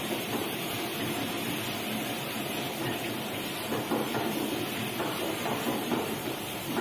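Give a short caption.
Chopped vegetables sizzling loudly in hot oil in a steel pan over a high gas flame, stir-fried with a steel ladle that scrapes and knocks against the pan.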